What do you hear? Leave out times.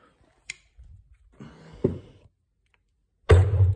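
Steel screwdriver being jabbed point-first into a plywood workbench top, with handling knocks against the bench: a run of irregular knocks and thuds.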